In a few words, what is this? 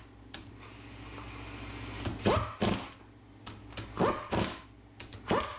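metal tools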